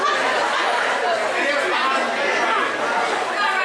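Crowd of spectators talking and shouting, many voices overlapping with no single clear speaker.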